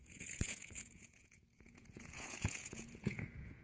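Rustling handling noises with a single sharp plastic click about half a second in, then a few faint ticks.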